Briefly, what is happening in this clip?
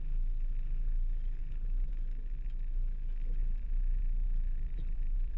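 Volkswagen T3 Syncro van's engine running steadily at low revs as it crawls offroad, heard from inside the cab.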